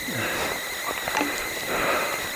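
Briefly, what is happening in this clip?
Crampon-shod boots stepping up through deep snow: soft crunching.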